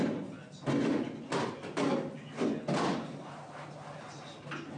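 A series of sharp knocks and clunks, about six in the first three seconds, as a golf cart's sand bottles and cooler are handled and checked; then it goes quieter.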